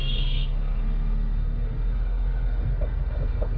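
Tata truck's diesel engine running steadily, heard from inside the cab while driving. A short high horn beep sounds near the start and again at the very end.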